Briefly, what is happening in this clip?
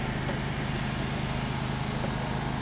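An engine idling steadily, a constant low hum that holds one pitch throughout.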